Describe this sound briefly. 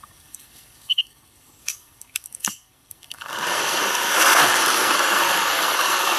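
A few sharp clicks.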